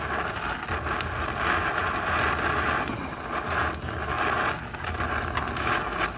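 Oxy-fuel brazing torch flame hissing against a copper tube joint on an HVAC coil while a leak is sealed, swelling and easing as the torch works the joint. The flame goes out near the end.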